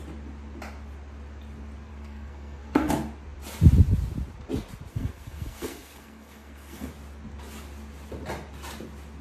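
A monkey eating a piece of fruit on a tiled table: scattered small knocks and clicks. The loudest is a sharp click about two and a half seconds in, followed by a dull thump. A steady low hum runs under it all.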